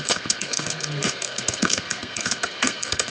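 Typing on a computer keyboard: an irregular, fast run of key clicks as code is entered.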